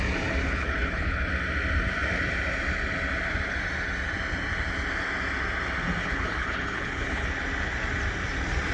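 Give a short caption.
Steady low engine rumble mixed with wind noise on the microphone, unbroken throughout.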